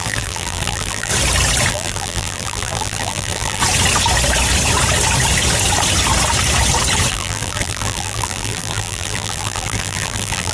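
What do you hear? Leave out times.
Water trickling steadily into an aquarium, splashing lightly onto the surface.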